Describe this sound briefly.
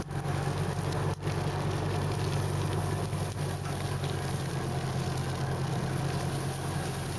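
Golf cart running steadily while towing a logging chain drag over pasture ground, a low even motor hum under a dense rattling and scraping haze.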